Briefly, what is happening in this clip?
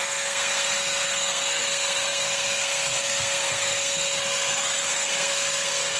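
Bissell CrossWave wet/dry vacuum running with a steady high motor whine as its brush roll scrubs and sucks up a wet mess of melted ice cream on tile.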